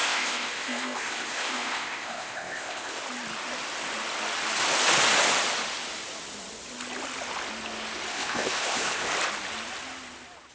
Blvd. Mohamed VI, Tanger, Morocco - الشاطئ البلدي (Plage municipale)
People enjoy walking and gathering in the evening along the beach, الشاطئ البلدي (Plage municipale)
(Zoom H5)
Tanger-Tétouan-Al Hoceima ⵟⴰⵏⵊ-ⵟⵉⵜⴰⵡⵉⵏ-ⵍⵃⵓⵙⵉⵎⴰ طنجة-تطوان-الحسيمة, Maroc, January 2020